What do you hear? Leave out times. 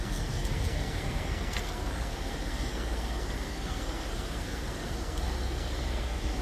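Steady outdoor background noise: a low rumble under an even hiss, with a few faint clicks.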